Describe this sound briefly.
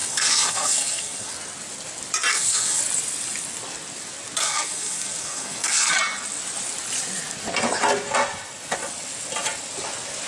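Fish curry bubbling and sizzling in an iron wok.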